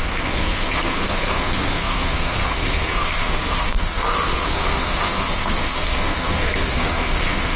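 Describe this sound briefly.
Night-time waterhole ambience: a steady hiss under many short, repeated chirps and ticks from small calling animals.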